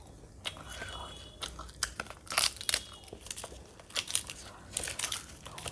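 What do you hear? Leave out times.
Close-miked eating sounds: chewing and biting with many sharp, crisp crunches, and fingers mixing rice and curry on a plate between mouthfuls.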